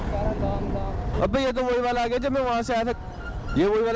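Royal Enfield Standard 350's single-cylinder engine running under way in city traffic, a steady low rumble mixed with wind noise on the camera. A voice talks over it from about a third of the way in, and again near the end.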